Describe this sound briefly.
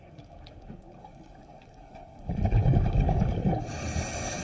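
Scuba breathing through a regulator underwater.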